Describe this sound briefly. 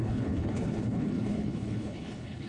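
Thunder in a rainstorm over steady rain.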